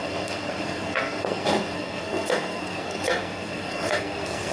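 Kitchen knife chopping a raw carrot into thick chunks on a cutting board: a sharp knock of the blade on the board about once a second, six or so in all.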